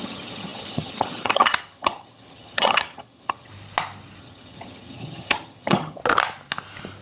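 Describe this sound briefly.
A small dog chewing and biting an empty plastic PET bottle.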